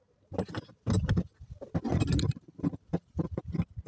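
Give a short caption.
Ratchet clicking and metal clinking in short irregular bursts as a 10 mm bolt is worked loose on a BMW M52 engine's oil pump, freeing the oil pickup tube.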